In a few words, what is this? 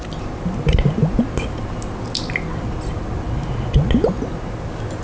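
wet clicks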